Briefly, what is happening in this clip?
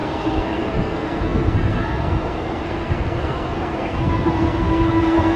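Tokyo Metro Marunouchi Line 2000 series train approaching through the tunnel, still out of sight: a low rumble of wheels on rail that grows louder.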